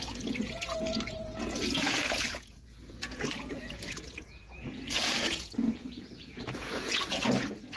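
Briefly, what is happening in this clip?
Black pig eating wet slurry feed from a metal bowl.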